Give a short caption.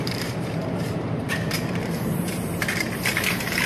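Aerosol spray paint can hissing in several short bursts.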